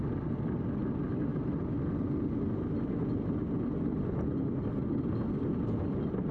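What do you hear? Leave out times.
Small railcart running along the rails, a steady vehicle noise with wind on the microphone.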